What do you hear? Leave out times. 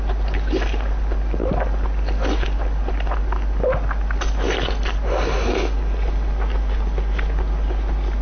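Close-up mouth sounds of someone eating a soft blood sausage in its casing: wet biting, sucking and chewing.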